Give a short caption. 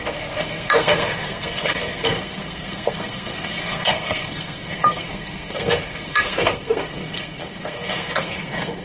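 Wooden spoon stirring spiced chicken pieces in a metal pot, scraping and knocking against the pot over a faint sizzle of frying.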